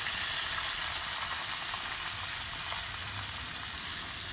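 Whole redfin perch frying in oil in a metal mess tin: a steady sizzle that eases slightly in loudness.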